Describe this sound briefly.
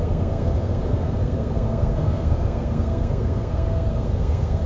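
Cabin noise of a jet airliner taxiing: a steady low rumble with the engines' faint idle whine held at a few even pitches.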